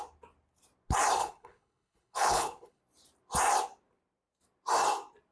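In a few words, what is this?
breathing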